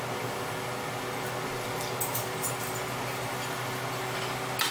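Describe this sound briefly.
A steady mechanical hum with several held tones, like a kitchen appliance or fan running, under light clinks of dishes and glassware.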